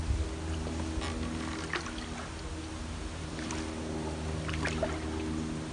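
A small motor pushing a canoe runs steadily, with a few light knocks against the boat.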